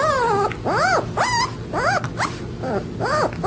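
Puppy yowling in a string of short, high calls, about two a second, each one rising and then falling in pitch.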